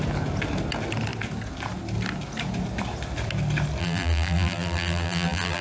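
Footsteps of several runners jogging on a packed dirt path: quick, irregular footfalls with a few sharper ones standing out.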